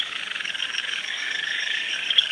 Iriomote Jima - Iriomote Jima (daytime and night-time recordings)
Bird and amphibian life on Iriomote
recorded onto a Sony Minidisc recorder